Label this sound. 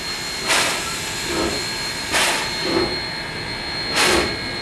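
steam locomotive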